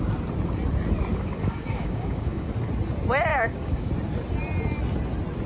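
Wind rumbling on a phone microphone outdoors, with a short voiced call from someone nearby about three and a half seconds in and faint voices around it.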